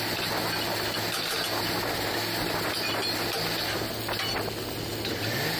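Truck-mounted borewell drilling rig running with a steady engine and compressor drone, with scattered clinks and scrapes of shovel work on the cuttings.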